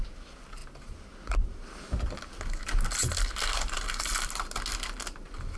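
Football trading cards being handled: cards slide and rustle against each other as they are flipped through, with soft clicks and taps as they are squared up and set down. The rustling is loudest around the middle.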